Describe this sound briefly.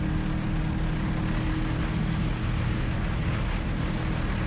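Honda VFR800's V4 engine running on the move over a steady rush of wind and road noise.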